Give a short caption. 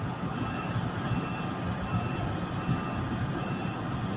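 NJ Transit ALP-46A electric locomotive running as its train starts to pull slowly out of the station: a steady low rumble with a steady high whine.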